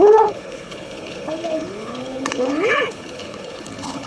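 Spotted hyenas giggling and squealing in a squabble over a carcass. There is one loud arched call just after the start, then a run of calls rising in pitch in the second half. The laugh-like calls are a sign of stress, aggression and competition.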